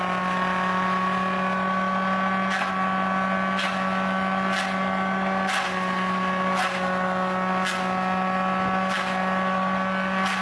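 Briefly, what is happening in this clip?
Tractor-driven crusher running steadily while palm fronds are fed into it, with frequent sharp knocks as the cutting blades chop the fronds.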